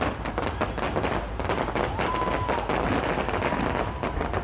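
Fireworks display: a dense, rapid crackle of many small bursting reports, continuous throughout, with a faint thin whistle around the middle.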